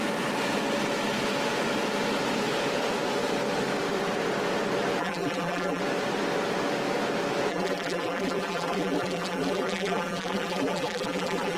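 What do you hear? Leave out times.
Tractor-towed Air-O-Fan GBR36 tower airblast sprayer running with its fan at low speed, together with the tractor's engine.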